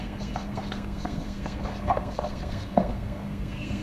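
Dry-erase marker writing on a whiteboard: short, irregular squeaks and scratches of the felt tip against the board.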